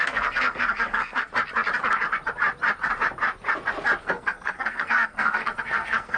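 A group of ducks quacking in a rapid, unbroken chatter of short calls, several a second.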